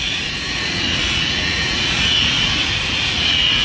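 Electric rotary car polisher with a foam pad buffing car paint: a steady motor whine over a low hum, the whine swelling and easing a few times.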